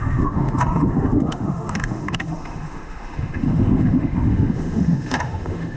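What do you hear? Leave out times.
Muffled underwater water noise picked up by a submerged camera moving through lake weeds.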